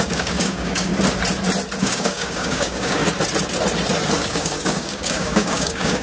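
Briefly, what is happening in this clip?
A 150 HP SSI M85 dual-shaft shredder running, a steady mechanical drone with a low hum and frequent sharp clicks and rattles.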